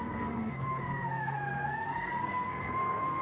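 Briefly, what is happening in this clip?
A siren wailing, its single tone slowly sliding up and down over and over, above a low hum that comes and goes.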